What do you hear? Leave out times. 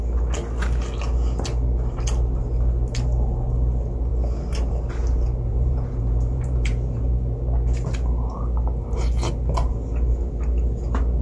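A person eating: chewing, with many short clicks of a spoon and chopsticks against a plastic bowl, over a steady low hum.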